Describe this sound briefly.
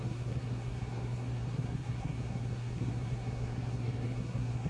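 Steady low hum with faint hiss: background noise of an old video recording, with no distinct sound event.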